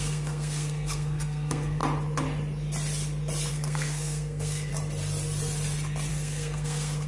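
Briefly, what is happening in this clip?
Wooden spatula scraping and stirring dry, unmelted lumps of jaggery around a nonstick pan, a run of short scrapes and clicks over a steady low hum.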